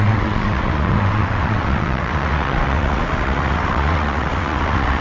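Street traffic noise: a motor vehicle's engine hum close by for the first couple of seconds, fading into steady road noise.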